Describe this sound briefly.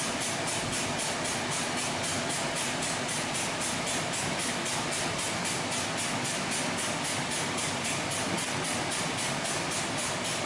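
WashTec SoftWash rollover car-wash gantry running as the program starts: a steady machine noise with a steady whine.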